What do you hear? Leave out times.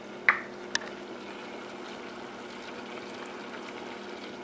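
Melted butter bubbling gently in a saucepan on the stove, a steady soft sizzle.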